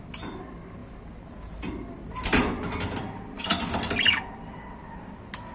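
Budgies in a wire cage making two short bursts of scratchy clicking, about two and a half and four seconds in, with a brief chirp during the second burst.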